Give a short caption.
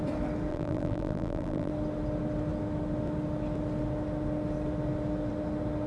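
Interior sound of a Stadler FLIRT electric multiple unit: a steady hum holding two constant pitches over a low rumble.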